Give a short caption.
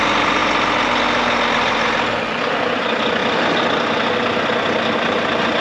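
Diesel engine of a Volvo VNM day cab tractor running as the truck rolls forward slowly.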